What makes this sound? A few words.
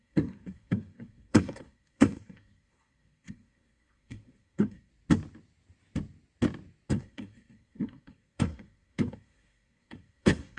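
hammer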